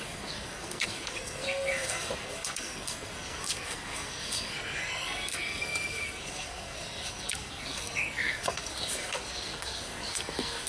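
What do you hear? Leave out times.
Close-up eating sounds of a person eating rice and curry by hand: chewing with many short, sharp mouth clicks and smacks scattered throughout. Birds chirp now and then in the background.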